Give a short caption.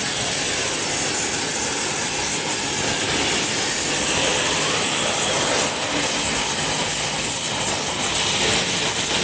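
Gas welding torch flame hissing steadily while copper return bends are joined onto a dehumidifier condenser coil.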